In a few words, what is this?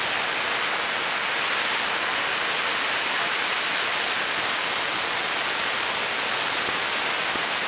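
Tesla coil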